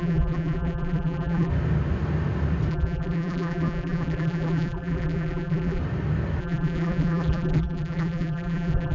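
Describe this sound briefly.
Steady low rumble of a car travelling at speed, heard from inside the cabin: engine and tyre noise on the road.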